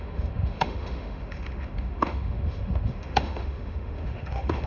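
Tennis balls struck by rackets in a baseline rally on a grass court: four sharp pops about a second and a half apart, over a steady low rumble.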